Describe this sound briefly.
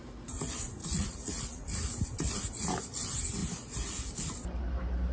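A spoon stirring sesame seeds in a frying pan: a dense rustling and scraping of seeds against the pan, with quick strokes of the spoon.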